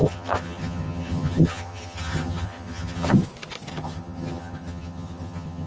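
Large glossy photobook pages being turned and set down flat on a wooden table: a few short paper slaps and taps, the strongest about one and a half seconds in and again just past three seconds, then only soft paper handling.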